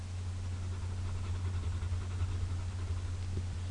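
Steady low electrical hum with faint hiss: the recording's background noise floor, with no other distinct sound.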